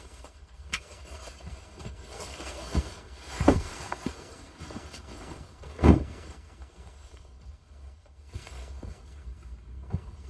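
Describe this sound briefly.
A large backpack being handled and set down on a blanket-covered wooden plank bunk.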